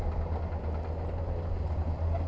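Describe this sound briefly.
Heavy diesel earthmoving machinery running steadily with a deep, constant engine drone.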